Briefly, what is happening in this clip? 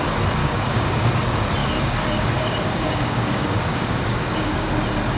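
A Siemens Desiro diesel multiple unit rolling out of a station: a steady rumble of its engine and wheels on the rails.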